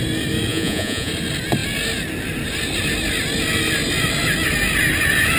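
Small electric motors and gearing of a Hobby Engine RC excavator whining with a wavering pitch as the model works and drives closer, growing louder near the end. A single sharp click a little under one and a half seconds in.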